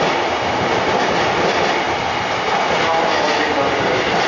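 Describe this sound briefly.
Seibu 30000 series electric train running slowly into a terminus platform, its wheels clicking over rail joints and points.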